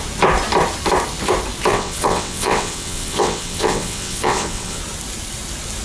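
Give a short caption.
Chef's knife chopping a green bell pepper on a plastic cutting board.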